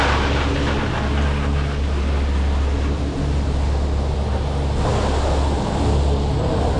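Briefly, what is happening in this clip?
Chairlift machinery running with a steady low hum as the chair is boarded and carried out of the terminal.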